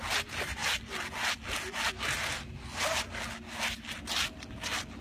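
Laundry being scrubbed by hand: a bar of soap rubbed hard back and forth over a wet garment lying on a concrete slab, in quick, regular rasping strokes, about three or four a second.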